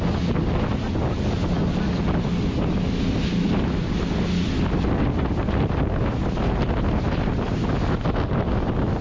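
Wind buffeting the microphone on a fast rigid inflatable boat, over the rush and splash of spray off the hull. A steady engine hum sits underneath, clearest in the first half.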